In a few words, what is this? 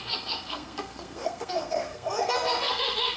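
laughter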